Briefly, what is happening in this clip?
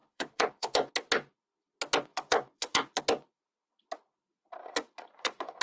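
Magnetic balls clicking and snapping together in quick clusters of sharp clicks.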